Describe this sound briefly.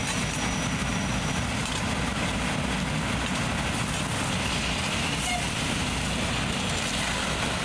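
Steady low rumble of fire engines' diesel engines running, driving their pumps to feed the hose lines.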